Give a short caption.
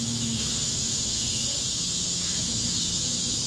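Steady, high-pitched insect chorus droning without a break, with a few faint ticks now and then.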